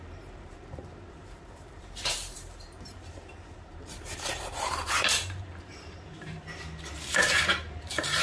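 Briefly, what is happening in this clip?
Knife work on a cutting board while bell peppers are cut.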